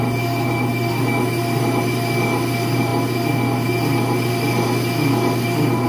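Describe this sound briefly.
Ammco brake lathe running with a disc brake rotor mounted on its arbor: a steady high-pitched whine with a low hum beneath.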